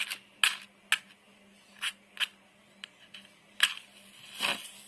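A soaked matchstick being struck again and again against the striking strip of a matchbox: about seven short sharp scratches, then a longer scrape near the end. The damp head does not properly catch.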